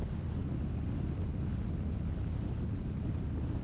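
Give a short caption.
Harley-Davidson Sportster XL1200R's air-cooled V-twin engine running at a steady highway cruise, a low rumble with no change in pitch, buried under heavy wind noise on the microphone.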